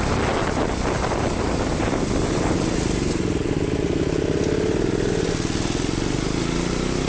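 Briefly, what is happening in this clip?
Motorcycle engine running while the bike is ridden, heard from the rider's seat.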